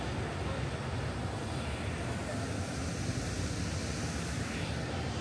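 Steady low rumble of outdoor city ambience: a distant traffic drone.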